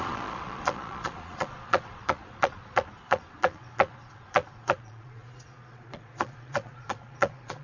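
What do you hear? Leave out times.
Kitchen knife chopping vegetables on a plastic cutting board.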